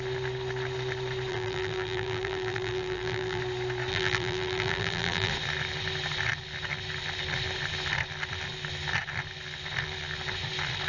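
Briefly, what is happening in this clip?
Bass boat outboard motor running at about 50 mph: a steady engine drone over the rush of water.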